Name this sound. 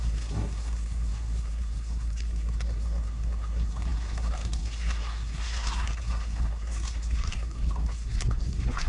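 water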